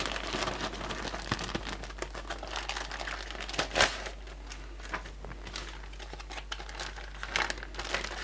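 Plastic packaging and clear dry-aging bags crinkling and rustling as they are unpacked by hand, with louder crackles about halfway through and near the end.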